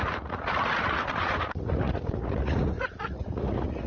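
Gusty wind buffeting the microphone: a loud, even rush with low rumbling swells that rise and fall.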